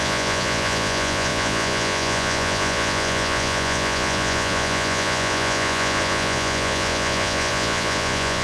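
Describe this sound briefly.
Small hatchback car (Škoda Fabia) idling steadily while stopped close by.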